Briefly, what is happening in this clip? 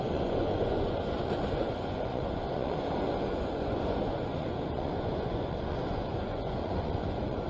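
Ocean surf breaking against a rock ledge, mixed with wind on the microphone.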